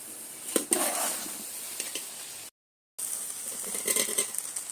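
Metal spoon stirring and turning cooked rice in a large metal pot, with scraping and a few knocks of the spoon against the pot about a second in. The sound drops out completely for about half a second past the middle.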